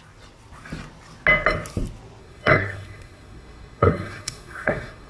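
A spoon clinking against the side of a glass mixing bowl about six times, each clink sharp with a short ring, as flour is stirred into the yeast liquid for a dough batter. A brief soft rustle just before the clinks.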